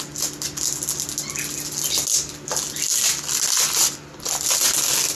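Packaging being handled and opened by hand: crinkling, rustling and tearing with scattered small clicks, in a few short louder bursts around the middle, over a faint steady hum.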